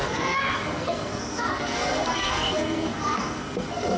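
Several people talking over one another in unclear, overlapping voices, some of them high-pitched, with a short knock near the end.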